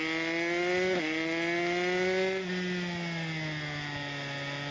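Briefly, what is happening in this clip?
Aprilia RS125's two-stroke single-cylinder engine, fitted with an HTM Racing 144cc kit, revving hard under full throttle.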